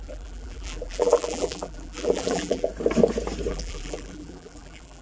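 Diced raw potato cubes poured from a plastic bowl into a pan of sauce and peas, landing with a soft pattering clatter in two runs: about a second in, and again from about two to three and a half seconds. A faint steady low hum lies underneath.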